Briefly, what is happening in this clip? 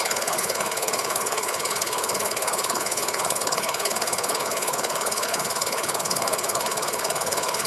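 Cine film projector running: a steady, even mechanical clatter of the film-advance mechanism.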